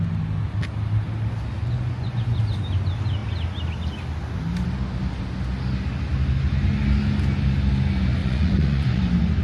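A low, steady engine drone from a motor vehicle, its pitch shifting about halfway through, with a short run of high chirps in the first half.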